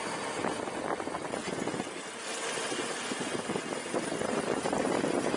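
Razor Ground Force electric go-kart driving on asphalt: the motor and chain drive whirring with a faint steady whine, over tyre rumble and frequent rattles from the chassis. It gets louder in the last couple of seconds.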